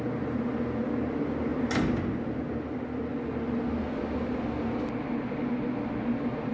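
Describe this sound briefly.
Steady drone of a ferry's onboard machinery and ventilation fans, a low rumble with a constant two-note hum.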